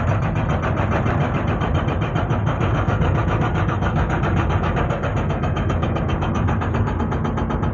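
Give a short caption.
Excavator-mounted hydraulic breaker hammering its chisel into rock with rapid, steady blows over the excavator's engine.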